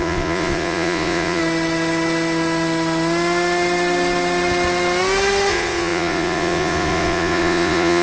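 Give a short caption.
HK Swampdawg RC airboat's electric motor and air propeller running with a steady whine.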